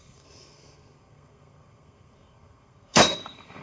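.45-calibre AirForce Texan big-bore air rifle firing once about three seconds in: a single sharp report with a brief high-pitched ring that fades quickly.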